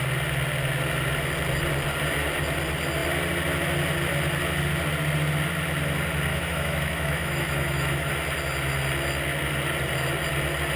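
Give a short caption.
Tricopter's three motors and propellers running steadily with a buzzing drone, heard from the onboard camera.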